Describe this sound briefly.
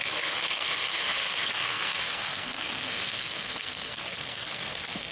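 Water poured into a hot clay cooking pot of fried onion, tomato and spice masala, hissing and sizzling as it hits.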